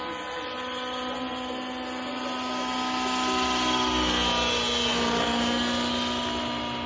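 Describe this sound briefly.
Align 700N nitro RC helicopter's O.S. .91HZ glow engine with a Hatori tuned pipe running at high revs in flight, its whine and rotor noise mixed.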